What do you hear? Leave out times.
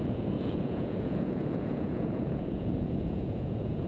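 Wind noise from the airflow of paraglider flight buffeting the microphone of a pole-mounted action camera.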